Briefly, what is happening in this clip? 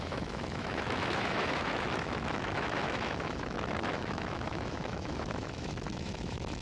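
Ultralight's 16 hp paramotor engine running steadily with a steady whine, heard from on board with wind rushing over the microphone.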